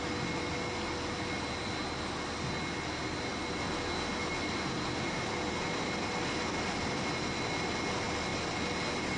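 Core-filled snack extruder line running: a steady mechanical rush of motors and machinery with several constant high-pitched whines over it.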